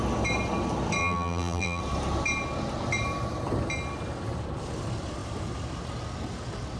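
1954 Baldwin-Lima-Hamilton RS-4-TC diesel switcher, with a Caterpillar D397 V-12 engine, pulling passenger coaches past with a steady rumble that fades as it moves away. A bell rings evenly, about one and a half strikes a second, and stops about three and a half seconds in.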